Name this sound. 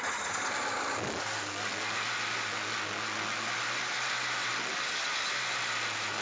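jet ski engine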